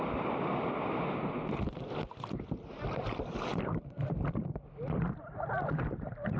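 Waterfall cascade rushing steadily, then from about a second in, choppy splashing and churning water with sudden muffled dips as a person slides down the cascade into the pool and the camera plunges in and out of the water.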